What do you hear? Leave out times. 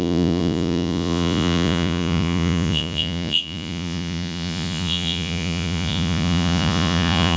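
A procession of motorcycles riding past one after another, their engines running steadily with some revving that rises and falls in pitch. A few short horn toots sound along the way.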